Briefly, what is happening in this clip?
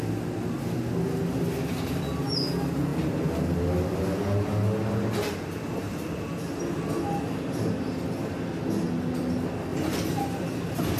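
Inside a moving BTZ-5276.04 trolleybus.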